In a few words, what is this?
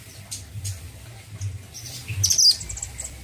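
minivet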